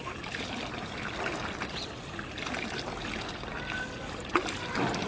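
Water running steadily from a drinking fountain's spout.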